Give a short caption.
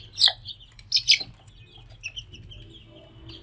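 Chickens: a continuous chorus of short, high peeping calls with clucking mixed in, and a few sharp knocks.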